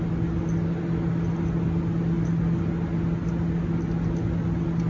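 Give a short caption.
A steady low mechanical hum at one constant pitch, with a few faint high ticks.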